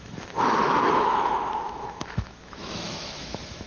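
A person breathing deeply and audibly into a close microphone during a slow breathing exercise. A loud breath starts about half a second in and lasts about a second and a half. A soft thud of a foot stepping follows, then a softer, hissier breath near the end.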